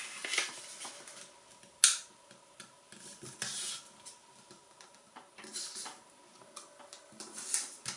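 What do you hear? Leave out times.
A sheet of standard 15 cm origami paper being folded and creased by hand: irregular rustling and crinkling as the paper is bent over.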